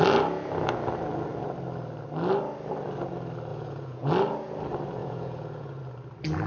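2014 Ford Shelby GT500's supercharged 5.8-litre V8 revved three times while parked, each blip rising quickly and falling back to a steady idle in between.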